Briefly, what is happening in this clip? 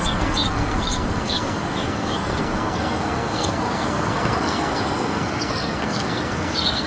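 Small birds chirping in quick, scattered bursts over steady city street noise.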